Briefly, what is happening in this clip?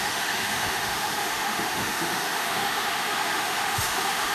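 GWR 5205-class 2-8-0 tank engine No. 5239 standing at a platform with steam hissing steadily.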